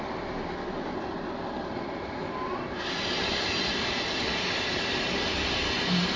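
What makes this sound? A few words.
gas burner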